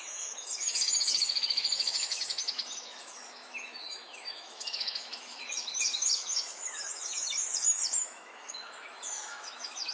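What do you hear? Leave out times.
Birds chirping in quick repeated high trills that come and go.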